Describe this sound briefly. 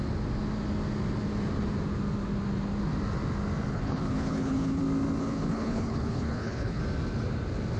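Kawasaki Z650's parallel-twin engine running steadily under way.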